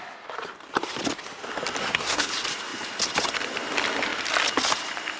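Cardboard box flaps and packaging being handled, with rustling and crinkling and a series of small sharp crackles as a box of hard drives in a foam insert is opened. A faint steady high whine sits underneath from about two seconds in.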